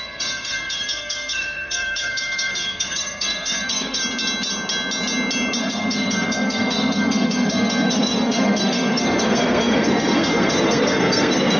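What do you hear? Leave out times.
Level-crossing bell ringing in rapid, even strokes while an ALe 054 electric railcar passes over the crossing.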